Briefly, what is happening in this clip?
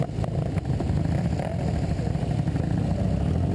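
Motorcycle engine running close to the microphone, loud and rough.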